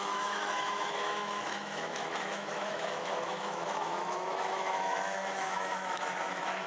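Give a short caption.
Several banger-racing cars' engines revving up and down as they race around the track, with tyres squealing and skidding at times.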